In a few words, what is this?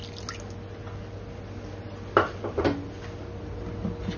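pouring water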